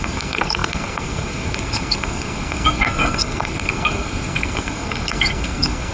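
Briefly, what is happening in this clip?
A small finch, apparently an American goldfinch, feeding at a metal tube seed feeder.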